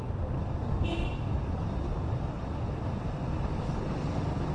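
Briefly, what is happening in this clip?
Low, steady engine and tyre rumble from a vehicle driving along a city street in light traffic.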